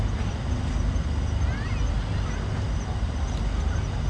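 Steady low outdoor background rumble with no distinct event, plus a faint short high chirp a little under two seconds in.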